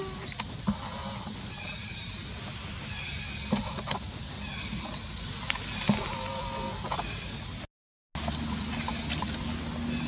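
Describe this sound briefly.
Outdoor wildlife ambience.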